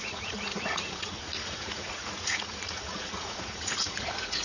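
Steady trickle of flowing water, with scattered light clicks and taps over it and the sharpest click near the end.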